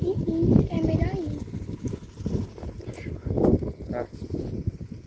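People's voices talking, mixed with scattered short knocks and rustles.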